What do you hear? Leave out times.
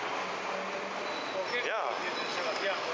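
Steady street traffic noise from passing vehicles, with scattered voices over it.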